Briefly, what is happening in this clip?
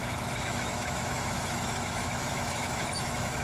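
Shantui SD22 crawler bulldozer's diesel engine running steadily under load as the dozer pushes loose dirt. The sound grows gradually louder as the machine comes closer.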